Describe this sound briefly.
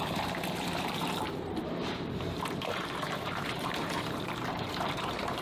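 Water poured in a steady stream into a stainless steel roasting pan, splashing onto the metal pan bottom beneath a wire rack as the pan fills for oven steaming.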